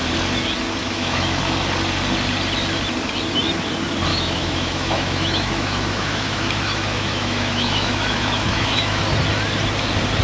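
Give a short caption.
Distant WAG-7 electric locomotive and its freight wagons rumbling away.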